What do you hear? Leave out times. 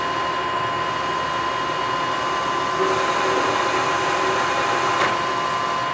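Fortworth CS-VBM-5VL bed-type milling machine's table power feed running, traversing the table along and across at varying feed rates and rapids.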